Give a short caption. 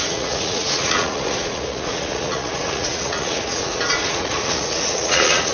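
Steak sizzling on a hot cast-iron cauldron-lid griddle, with metal tongs clicking and scraping against it now and then.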